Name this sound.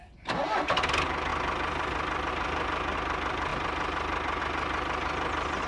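bleat; small motor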